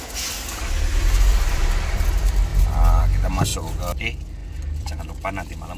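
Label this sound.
car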